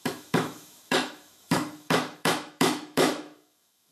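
A hammer driving a small nail into a wooden board: about eight sharp, ringing blows, coming quicker in the second half, then stopping just before the end.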